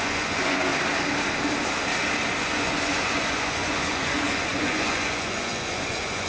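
Textile fabric compactor running: a steady machine whir with a faint droning tone that fades out about two-thirds of the way through. Two short, louder bursts of noise come about half a second in and near the end.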